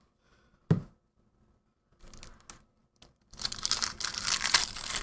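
A Double Masters booster pack's foil wrapper being torn open and crinkled in the hands, starting about two-thirds of the way in and running on continuously, after a couple of soft taps.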